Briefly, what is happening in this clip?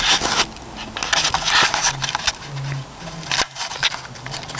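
Handling noise from a video camera being picked up and tilted.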